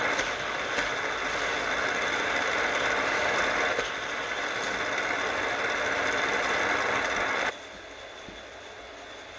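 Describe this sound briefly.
Battery-powered Hot Wheels track boosters whirring steadily, with small dips in level.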